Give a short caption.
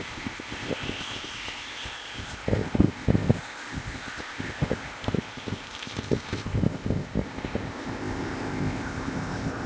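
Road racing bicycles passing in a stream with the whoosh of their tyres, while wind buffets the microphone in repeated low thumps.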